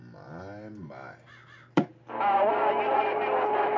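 CB radio on channel 28: a drawn-out vocal call goes out over the air, then a sharp click about halfway as the transmission ends. Another station's voice then comes back over the radio speaker, loud and distorted, with a steady tone running under it.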